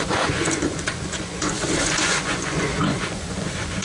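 Small knife scoring and slicing the packing tape on a cardboard box: a few faint, scattered scratches and clicks.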